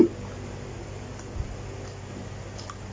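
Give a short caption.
Close-up eating sounds of a person biting and chewing salted egg fried chicken held in his hand: a handful of short, sharp mouth clicks and smacks.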